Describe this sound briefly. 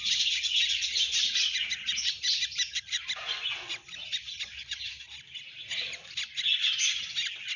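Nestling birds' begging calls.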